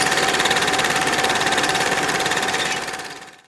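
A rapid mechanical buzz or rattle, about a dozen even pulses a second, with a steady tone running through it. It starts abruptly and fades out over the last second.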